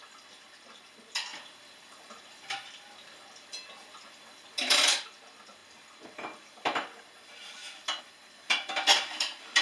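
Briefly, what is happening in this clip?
Dishes and cutlery clattering as a dishwasher is unloaded.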